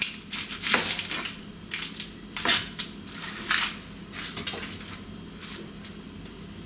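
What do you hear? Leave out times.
Irregular clicks, taps and scrapes of a chef's knife and an onion against a plastic cutting board as the onion is peeled with the knife.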